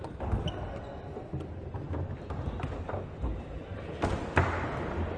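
Leonhart foosball table in play: scattered sharp knocks of the ball being struck by the players' figures and rods, with one much louder sharp crack a little past halfway through.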